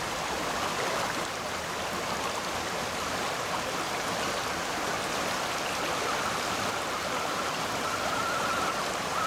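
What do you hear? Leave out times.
Fast river water rushing steadily over a shallow rocky riffle.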